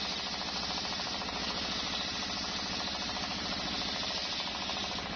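Single-cylinder diesel engine running steadily with a rapid, even chugging beat, driving a circular saw blade as it rips lengthwise through a teak log.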